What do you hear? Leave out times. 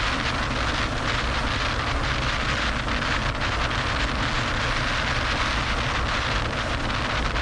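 Steady road noise of a car driving at freeway speed: an unbroken rush of tyre and wind noise.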